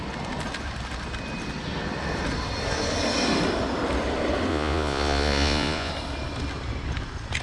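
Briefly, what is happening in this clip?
Wind rushing over the microphone of a bicycle-mounted camera as it rides along.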